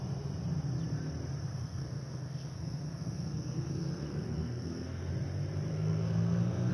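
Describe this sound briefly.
Crickets in the grass chirring: a steady, high-pitched insect drone.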